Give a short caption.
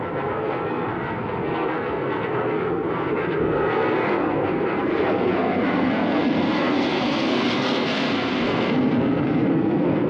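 Jet engine noise of a de Havilland Comet airliner in flight.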